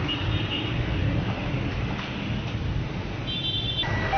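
Steady road traffic noise from a busy street. Short high tones sound about half a second in and again near the end, and a louder steady horn-like tone starts about four seconds in.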